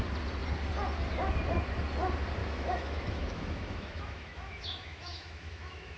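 Outdoor ambience: wind rumbling on the microphone, easing off about two-thirds of the way through, with short bird calls scattered throughout.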